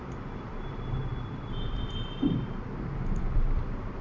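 A few faint computer mouse clicks over quiet room noise.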